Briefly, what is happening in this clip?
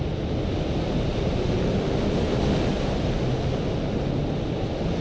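Heavy wind rush on a hood-mounted microphone on a Porsche Cayman S driven hard through an autocross course, with the engine's note faintly rising and falling underneath as the car speeds up and slows for the cones.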